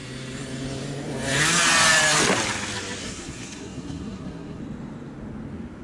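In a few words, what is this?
dirt bike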